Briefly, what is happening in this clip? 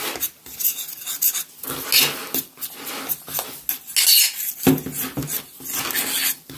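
A metal spoon stirring and scraping a flour and cornstarch breading mix against the sides of a bowl, in irregular scrapes and clinks.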